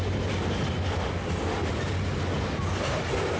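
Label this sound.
train horn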